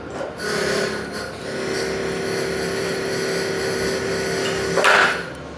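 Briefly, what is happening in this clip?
Sharp metal knocks and clanks from handling the tooling on a crankshaft balancing machine.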